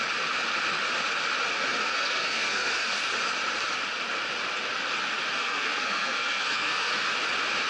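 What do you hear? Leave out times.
Sea waves washing and breaking against a rocky shoreline: a steady rushing hiss of surf that swells and eases slightly.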